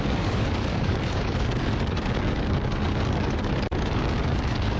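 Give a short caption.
Open-cockpit Radical race car at speed, heard from the cockpit.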